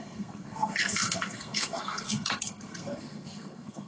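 Long-tailed macaques chewing and smacking while grooming: a run of faint, short clicks and smacks from about a second in until near three seconds, in an otherwise near-silent background.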